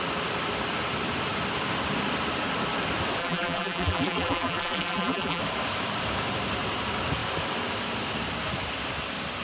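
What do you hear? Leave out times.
Rinse stage of a Mark VII Merchandiser in-bay automatic car wash.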